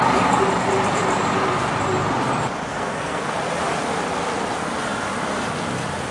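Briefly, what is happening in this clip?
Street traffic noise, with a motorcycle riding up and drawing near.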